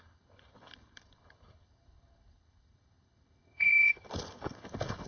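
Shot timer's start beep: one loud, steady high-pitched beep lasting about a third of a second, about three and a half seconds in. Quick footsteps and scuffing on dirt follow right after as the shooter moves off.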